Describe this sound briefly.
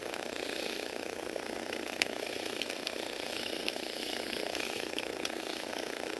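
Electric motor and plastic gears of a Lego Technic motorbike model whirring faintly as it drives, with irregular sharp clicks.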